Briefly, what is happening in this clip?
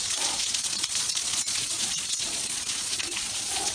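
Steady rain falling on stone paving: an even hiss peppered with the small patter of drops.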